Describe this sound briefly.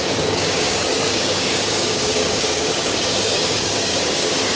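Huller Hille Bluestar 6 CNC horizontal machining center running with its coolant spraying inside the enclosure, a steady hiss.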